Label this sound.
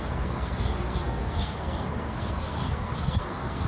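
birds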